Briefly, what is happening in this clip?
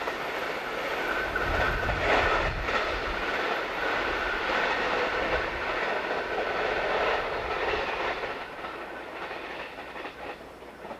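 JR West 681/683-series limited express electric trains running past at speed on rails.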